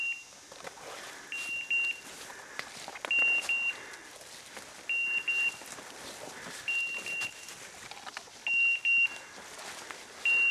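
A hunting dog's beeper collar sounding short groups of two or three high beeps about every two seconds, the pattern a beeper gives when the dog is standing on point. Brush and dry leaves rustle and twigs snap under footsteps pushing through the scrub.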